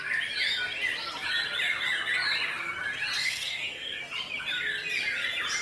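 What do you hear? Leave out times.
White-rumped shamas singing in a dense, continuous chorus of rapid, overlapping whistled phrases and chattering notes.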